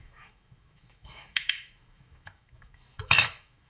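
Two sharp metallic clicks, each a quick double, about a second and a half apart, the second one louder.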